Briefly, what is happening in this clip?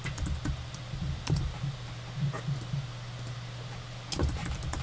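Typing on a computer keyboard: faint, scattered key clicks over a low steady hum.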